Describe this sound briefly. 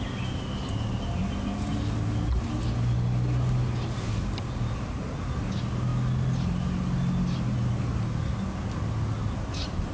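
A steady low engine-like drone, with a single click and a few short high chirps of birds.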